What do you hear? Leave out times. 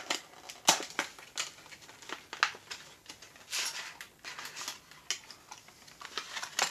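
Plastic blister packaging being worked off a cardboard backing card by hand: crinkling and rustling plastic with a series of sharp snaps and clicks.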